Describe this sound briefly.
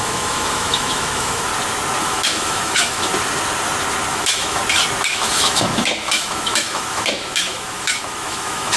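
Metal spatula scraping and clanking against a steel wok as rice noodles for pad thai are stir-fried, over a steady hiss of frying.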